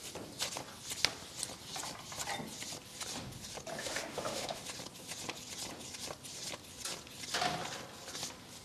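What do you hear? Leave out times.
A wad of Vietnamese đồng polymer banknotes being counted by hand: a quick, irregular run of flicks and rustles as each note is thumbed over to check the sum.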